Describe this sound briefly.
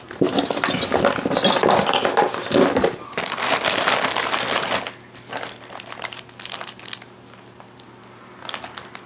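Clear plastic bags crinkling and rustling as hands rummage through a cardboard box of bagged items and handle a zip-lock bag.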